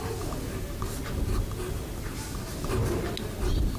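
Pen writing on a paper workbook page: a run of short, faint scratching strokes as words are handwritten, with a few soft low bumps of the hand on the page.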